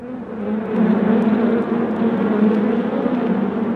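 Steady buzzing hum of a mass of honeybees, fading in just after the start.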